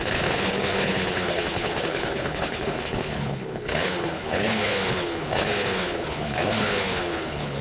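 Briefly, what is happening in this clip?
Suzuki Satria 120 two-stroke single-cylinder engine with a CMS ABRT20 underslung expansion-chamber exhaust, free-revved at a standstill.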